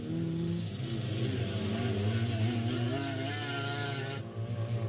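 Several race-car engines running at once on a dirt track, their pitch rising and falling as the drivers rev up and ease off.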